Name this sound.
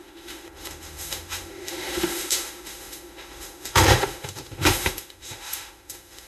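blender jar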